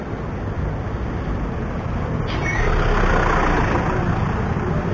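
City road traffic heard from a moving bicycle, with a steady low rumble. A sharp click comes about two and a half seconds in, and a louder hiss swells just after it and lasts over a second.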